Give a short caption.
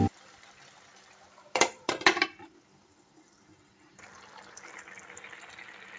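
Mussel soup boiling in a pan.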